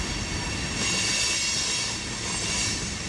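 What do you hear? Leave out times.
Freight train cars rolling by, a steady rumble of steel wheels on rail with high-pitched wheel squeal coming and going throughout.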